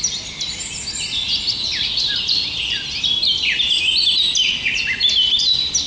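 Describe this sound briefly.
Several small birds chirping together, a dense stream of short, high, mostly falling chirps.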